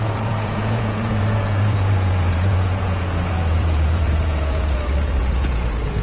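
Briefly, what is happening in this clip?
Vintage tractor engine running hard under heavy load as it pulls a weight-transfer sled, its pitch falling slowly as the engine lugs down under the drag.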